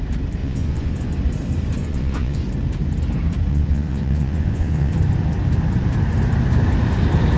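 Vehicle engines running close by, heavy in the low end, growing gradually louder over the last few seconds.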